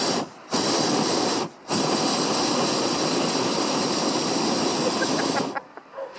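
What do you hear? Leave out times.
Hot-air balloon's propane burner firing in long blasts broken by four short pauses, heating the envelope so the balloon climbs.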